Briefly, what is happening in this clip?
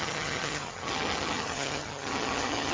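Tractor diesel engine running flat out at a steady pitch under heavy load while pulling against another tractor in a tug-of-war.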